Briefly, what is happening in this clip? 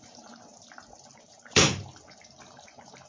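Kitchen clatter.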